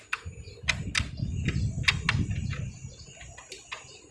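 Irregular sharp plastic clicks and knocks, with a low scraping rumble, from a replacement circuit board being pushed and worked into its plastic mounting in an air-conditioner unit.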